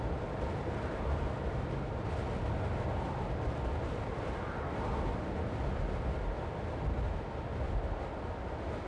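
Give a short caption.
Car driving along at a steady speed: a continuous rumble of tyres and engine with a rushing noise over it, heaviest in the low end and without a break.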